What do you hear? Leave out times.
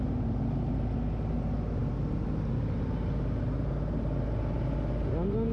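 Motorcycle engine running at low speed while the bike wades through floodwater, a steady low hum mixed with water noise.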